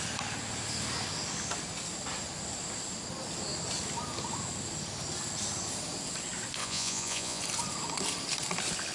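Outdoor ambience: a steady high-pitched insect drone over a soft background hiss, with scattered faint clicks and rustles, a few more of them near the end.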